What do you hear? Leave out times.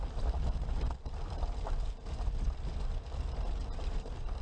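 Suzuki Jimny Sierra JB43 driving along a gravel road: a steady low rumble of its engine and tyres on the gravel, with scattered clicks and knocks from stones and rattles.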